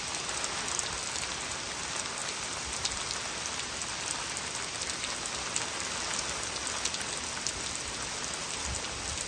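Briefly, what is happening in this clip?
Steady rainfall.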